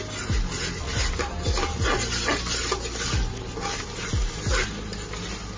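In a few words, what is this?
frying pan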